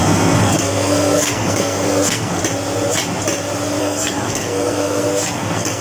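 Kelner 1400 cylinder vacuum cleaner running with a steady rush of air, with a sharp tick recurring about once a second from about a second in. The owner takes the ticking for a sign of a partially burnt-out motor.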